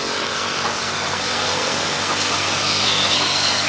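Outdoor treetop ambience: a steady hiss of background noise, with a bird's whistled call about three seconds in, a short rising note then a held level whistle lasting about a second.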